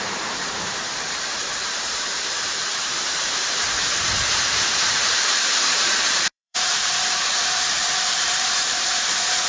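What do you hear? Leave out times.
N700-series Shinkansen trains running slowly through the station in heavy snow: the rush of one train passing fades.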